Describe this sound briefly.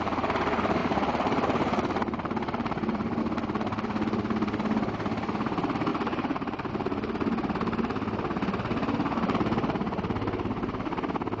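Coast Guard MH-60 Jayhawk helicopter hovering low over water: a loud, steady drone of rotor and turbine noise with no let-up.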